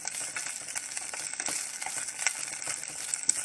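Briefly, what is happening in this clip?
Chopped scallions sizzling in hot oil in a pot, with many small crackles, while a wooden spatula stirs them.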